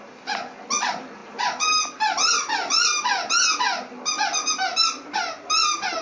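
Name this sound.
squeaky toy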